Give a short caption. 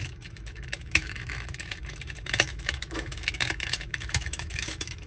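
Magic Square MS-02 Light of Peace transforming robot figure being transformed by hand: its plastic parts click, snap and rattle in quick, irregular bursts as joints are rotated and panels are folded into place.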